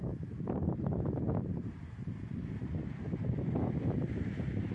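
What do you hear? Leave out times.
Wind buffeting the microphone.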